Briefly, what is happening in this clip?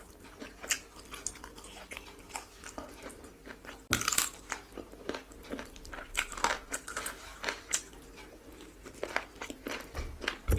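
Close-miked chewing and biting of a person eating rice, curry and chicken by hand, with many scattered wet clicks and a few dull thumps.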